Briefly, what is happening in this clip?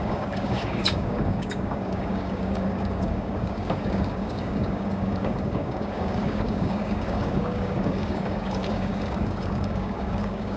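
Boat engine running with a steady low hum, under wind and water noise.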